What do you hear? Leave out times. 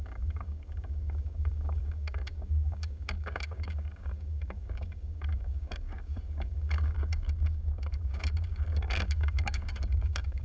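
Steady low rumble of wind on the microphone, with irregular clicks and rattles from the microlight trike's frame as it is moved by hand along the tarmac on its punctured nosewheel tyre, engine stopped.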